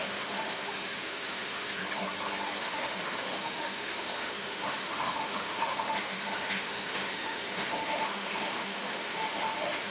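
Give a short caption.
Running water in a saltwater reef aquarium: a steady splashing and trickling of circulating water, with a faint steady hum underneath.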